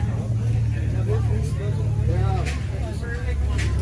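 Indistinct voices of people talking in the background, over a steady low rumble.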